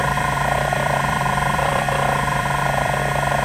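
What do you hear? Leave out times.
TEAC SD-510 10 MB hard drive's band stepper actuator seeking back and forth in a sweeping test pattern: fast, continuous stepping over the steady hum of the 3600 RPM spindle.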